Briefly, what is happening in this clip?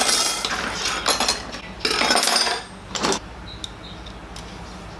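Metal hand tools (hacksaws, files and steel blocks) being set down and moved about on a wooden workbench: a run of clinks and knocks.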